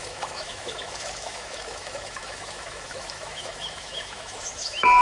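Soft, steady running water, a trickling stream sound, with a few faint high chirps. About a second before the end, bright glockenspiel-like chime notes begin.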